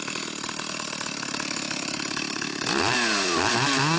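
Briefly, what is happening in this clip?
Stihl 028 AV Super two-stroke chainsaw idling.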